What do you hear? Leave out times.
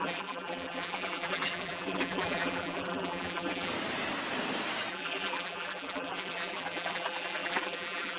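Double-stack container freight cars rolling past close by: a steady, loud rumble and rattle of steel wheels on the rail, with rapid clicking as the wheels cross rail joints.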